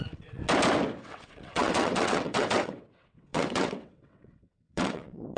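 Rifle fired in quick strings of shots with short pauses: a single shot, a pair, a rapid run of about six, then further pairs. A brief ringing tone follows soon after the first shot.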